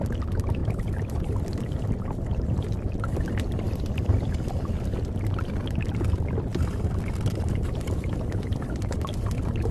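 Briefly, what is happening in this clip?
Steady flowing water, an even rushing and trickling with no breaks, used as the masking track of a subliminal recording.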